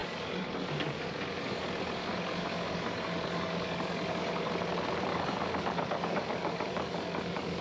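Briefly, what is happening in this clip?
Caterpillar 308E mini excavator's diesel engine running steadily at working revs, its note shifting a few times as it works.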